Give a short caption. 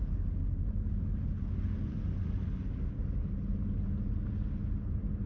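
A sailboat's engine running steadily under way: a constant low drone with a steady hum.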